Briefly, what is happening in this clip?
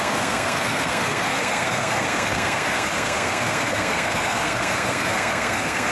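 River water rushing steadily over a rocky riffle below a dam.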